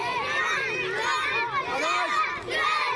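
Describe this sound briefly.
A large group of children shouting and yelling at once, many high voices overlapping in a steady din.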